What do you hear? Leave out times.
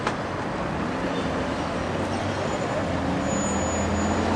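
Street traffic noise.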